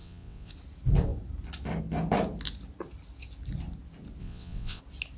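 Small laser-cut plywood model-kit pieces being handled and pressed together. Faint clicks, taps and light scraping of thin wood, with a soft thump about half a second in and a sharp click about four and a half seconds in.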